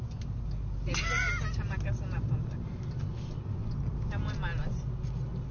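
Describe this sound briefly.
Steady low road and engine rumble inside a moving car's cabin.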